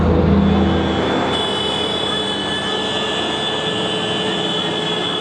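Many tractor and machine horns held together in a chorus of steady tones: the horn salute that marks the close of the fair. Higher-pitched horns join about one and a half seconds in.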